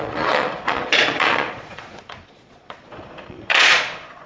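Knocks and scrapes of an induction cooktop circuit board with its aluminium heat sink being handled on a wooden workbench. There is a cluster of short knocks in the first second and a half, and a louder scrape about three-quarters of the way through.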